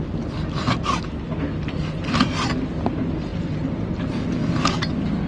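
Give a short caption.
Scattered knocks and clatter of handling.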